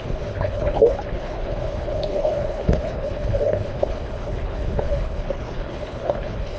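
Muffled underwater sound picked up by a camera held below the surface: faint water movement with a steady low hum, scattered soft clicks and knocks, and one sharper knock about a second in.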